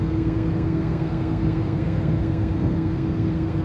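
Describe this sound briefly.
Steady low drone of a large ship's engines and machinery.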